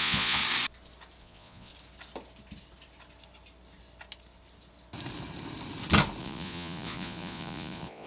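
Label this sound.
frying food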